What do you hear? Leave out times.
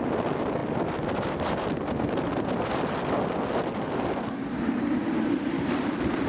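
Wind rushing over the microphone and the steady roll of longboard wheels on asphalt during a fast downhill run.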